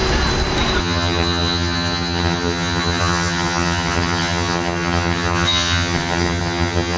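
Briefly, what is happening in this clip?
Steady city traffic: the low rumble of cars and buses on a busy boulevard as a large group of cyclists rides past, with voices mixed in.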